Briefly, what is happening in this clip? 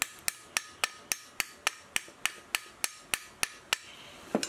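Hammer blows on the rusted metal of a scrapped diesel engine during teardown.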